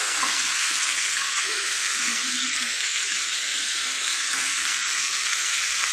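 Small fountain jets splashing into a canal, a steady hiss of falling water.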